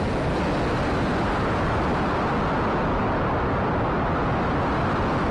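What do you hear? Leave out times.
Model rocket motor burning during launch, heard from a camera riding on the rocket.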